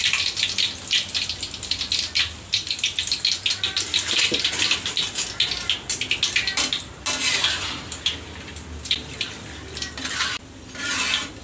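Hot cooking oil in a wok crackling and sizzling as crispy-battered catfish is deep-fried and lifted out. The crackle is dense at first and thins out in the second half.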